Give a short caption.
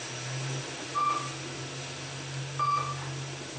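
Kone EcoSpace machine-room-less traction elevator descending, heard from inside the cab: its gearless EcoDisc motor hums steadily.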